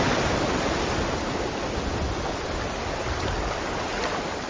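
Steady rushing noise of ocean surf breaking on a beach, slowly fading.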